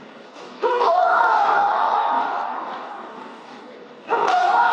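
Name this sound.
kiai shout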